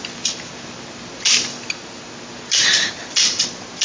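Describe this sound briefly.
Soundtrack of a film clip played over the hall's speakers. It opens with short vocal exclamations and murmured voices.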